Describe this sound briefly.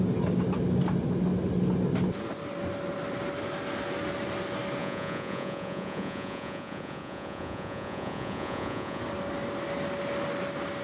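Steady cabin hum of a jet airliner taxiing.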